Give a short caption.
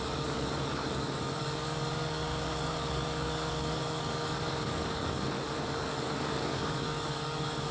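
Syma X8C quadcopter's electric motors and propellers heard from its onboard camera in flight: a loud, steady whine, its pitch wavering slightly as the throttle shifts.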